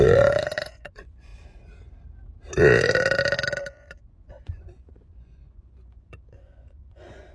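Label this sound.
burp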